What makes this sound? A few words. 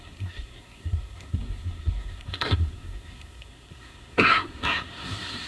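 sheep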